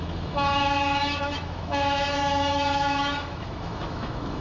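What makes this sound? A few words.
train whistle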